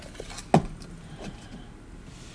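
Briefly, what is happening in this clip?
Trading cards and their packaging being handled on a tabletop.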